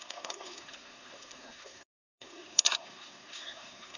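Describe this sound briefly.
Rapid, irregular clicking and tapping of ratchet wrenches and hand tools on engine metal, over a faint steady low hum.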